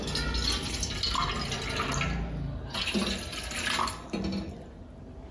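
Water poured from a glass into a stainless steel pot, splashing into the water already in it. The pouring stops about four seconds in.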